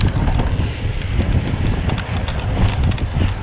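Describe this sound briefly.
Wind buffeting the microphone as a heavy, steady rumble.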